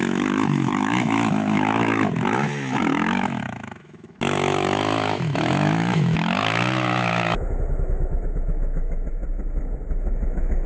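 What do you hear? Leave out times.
Suzuki LTR450 quad's single-cylinder four-stroke engine revving hard under riding, its pitch repeatedly climbing and dropping as the throttle is worked, with dirt and gravel clatter.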